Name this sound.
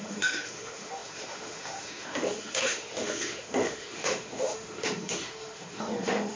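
ladle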